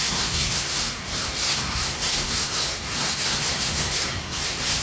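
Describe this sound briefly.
Palms rolling a log of cookie dough back and forth on a kitchen worktop.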